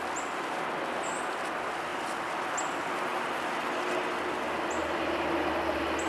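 Steady outdoor rushing noise with a low rumble underneath, and a small bird chirping faintly, a short high note about five times.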